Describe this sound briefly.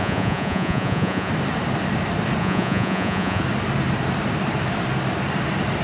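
Steady, even background noise, a hiss with a low hum, with nothing standing out.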